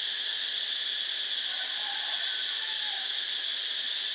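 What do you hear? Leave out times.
Steady high-pitched insect chorus that does not change in level.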